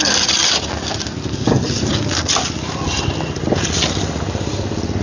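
Building-site noise: a loud scraping rustle under half a second in, a few sharp knocks, and a low steady machine hum with a fine even rhythm through the second half.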